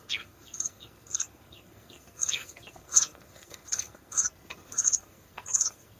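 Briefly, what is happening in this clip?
Eurasian tree sparrows chirping at the nest.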